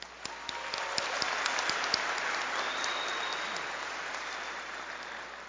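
Crowd applauding: a few separate claps at first, swelling into full applause about a second in, then slowly dying away.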